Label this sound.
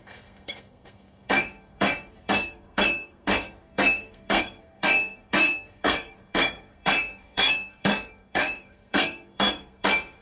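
hammer on anvil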